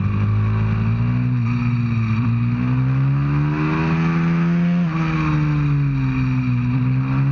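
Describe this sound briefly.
A 190cc pit bike's single-cylinder four-stroke engine, heard from on board at speed: the revs climb and fall again and again as the bike accelerates out of bends and slows into them, with a few sudden dips in pitch. A steady rush of wind runs underneath.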